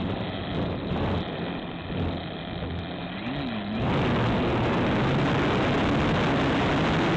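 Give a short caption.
Electric motor and propeller of a foam model aerobatic plane humming, its pitch rising and falling with the throttle, heard through the small onboard camera's microphone.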